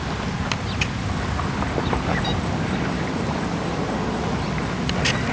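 Outdoor ambience: a steady low rumble with scattered short clicks and chirps, which grow into a flurry of sharp sounds about four and a half seconds in.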